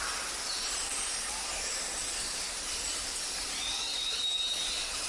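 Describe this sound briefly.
Outdoor bush ambience.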